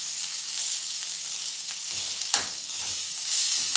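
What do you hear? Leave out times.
Pieces of linguiça sausage frying in oil in a pan, a steady sizzle.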